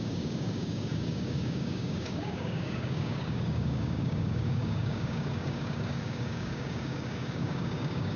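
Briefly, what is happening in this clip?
Car ferry's engines and propellers running, a loud steady low drone heard from the open car deck as the ship manoeuvres into its berth.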